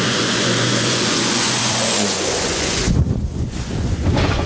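Small propeller plane's engine running loudly with a steady drone and a faint high whine. About halfway through it changes to a lower, rougher rumble.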